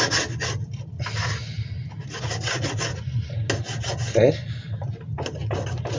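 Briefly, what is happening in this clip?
A kitchen knife sawing through raw chicken breast, the blade scraping and clicking against the plate beneath in repeated back-and-forth strokes.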